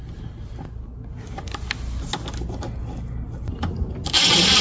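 A few light clicks of a Milwaukee cordless driver being set on a Torx T30 bolt. About four seconds in, the driver spins up and runs, backing out one of the charge-port mounting bolts.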